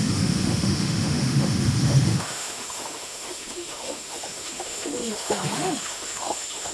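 A steady rushing noise, like running water, that cuts off abruptly about two and a half seconds in, followed by a few faint bird calls.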